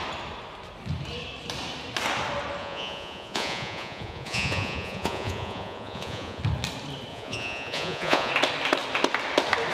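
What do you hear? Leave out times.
Badminton play on an indoor court: sharp, irregular cracks of rackets hitting a shuttlecock and the thuds of players' footfalls on the court, over indistinct chatter from people in the hall.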